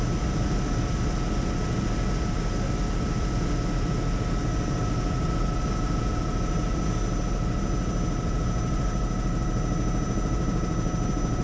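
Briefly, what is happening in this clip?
Helicopter in flight: a steady heavy rumble of rotor and engine with constant whining tones over it, unchanging throughout.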